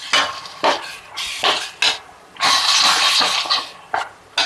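Stainless steel perforated ladle stirring a thick masala gravy in a stainless steel kadai, scraping and clinking against the pan in a string of knocks, with one longer scrape about two and a half seconds in.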